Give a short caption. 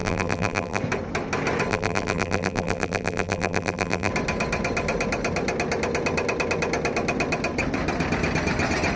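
Hydraulic rock breaker on a Cat 320D excavator hammering rock in a rapid, steady run of blows.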